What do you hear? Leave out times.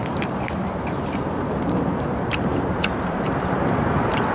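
Cooked lobster shell being cracked and peeled apart by fingers, with scattered sharp cracks and clicks, and chewing, over a steady background noise.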